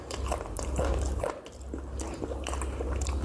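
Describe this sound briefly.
Close-miked chewing and biting of a mouthful of chicken, with many short wet clicks and smacks of the mouth.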